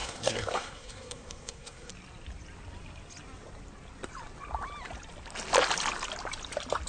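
Shallow muddy water splashing and trickling as it is scooped and poured with a plastic basin, in short bursts about half a second in and again around five and a half seconds in.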